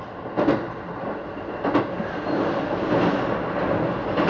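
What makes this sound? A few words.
train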